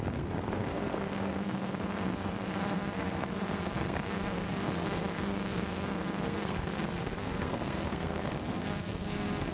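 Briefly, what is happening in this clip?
Quadcopter drone's motors and propellers running in a steady buzzing hum, the pitch shifting slightly now and then as it manoeuvres, mixed with a rush of wind noise on the microphone.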